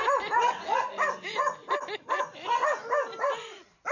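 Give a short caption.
A dog whining and yipping in high calls that rise and fall.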